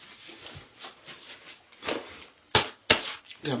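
Soft rustling as a fabric toiletry bag is handled, with two sharp knocks about a third of a second apart a little before three seconds in. A woman starts speaking near the end.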